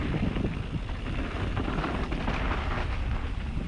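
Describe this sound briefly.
Wind buffeting the microphone.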